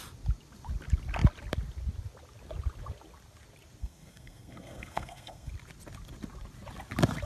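Scattered low thumps and knocks from an inflatable kayak on open water. Near the end a dog leaps off the bow and lands in the lake with a splash.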